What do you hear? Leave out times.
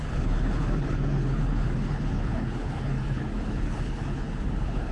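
Road traffic.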